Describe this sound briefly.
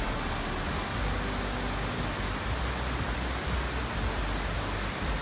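Steady rushing roar of a mountain waterfall cascading down a rock face into a boulder-filled creek.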